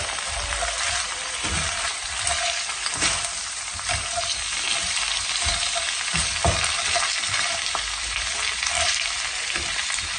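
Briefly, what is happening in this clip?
Chicken and vegetables sizzling in a nonstick wok as they are stir-fried, a steady frying hiss throughout, with scattered soft knocks and scrapes of the spatula against the pan as the food is tossed.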